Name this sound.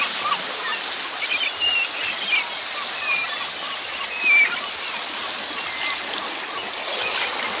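animal calls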